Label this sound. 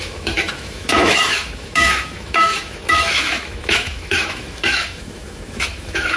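stirring spoon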